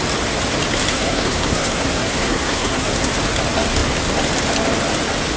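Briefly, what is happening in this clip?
Heavy rain falling steadily, a dense even hiss of drops pattering on surfaces, with no let-up.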